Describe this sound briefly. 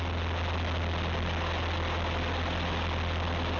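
Align T-Rex 450 electric RC helicopter heard from its own onboard camera: a loud, steady drone of the main rotor and motor.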